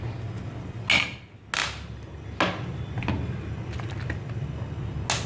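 A few sharp clicks and knocks over a low steady hum, the loudest about half a second in and a pair near the end.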